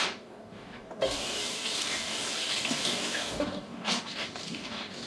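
Kitchen tap turned on, water running into the sink for a little over two seconds, then shut off. A light knock comes just before it and faint knocks just after.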